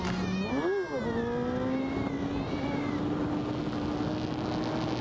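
Kawasaki sportbike engine revving. It blips up and back down about half a second in, then its pitch climbs steadily as the bike accelerates on a wheelie.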